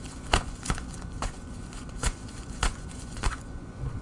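Tarot deck being shuffled by hand, with about six sharp snaps of the cards at uneven intervals.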